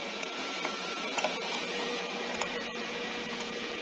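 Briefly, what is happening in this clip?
A few sharp computer-mouse clicks at irregular intervals over a steady hiss with a faint hum.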